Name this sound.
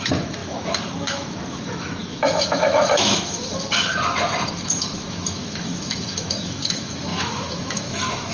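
bowl and utensil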